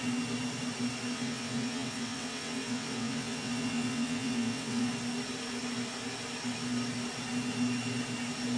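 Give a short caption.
Rat Rig V-Core 3 3D printer printing at high speed: a steady whir of its Delta 40 mm part-cooling fan at 80% speed and its motors, with a constant low hum.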